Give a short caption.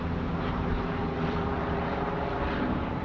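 A passing engine drones steadily.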